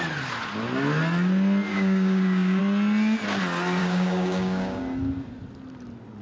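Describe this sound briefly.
Rally cars passing one after another at full throttle, engines revving up and dropping back through gear changes.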